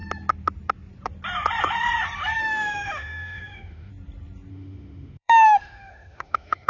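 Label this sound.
rooster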